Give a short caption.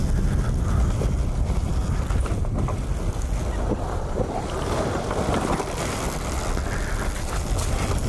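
Dirt bike engine running steadily as the bike rides along single-track trail, mixed with wind buffeting on the helmet microphone.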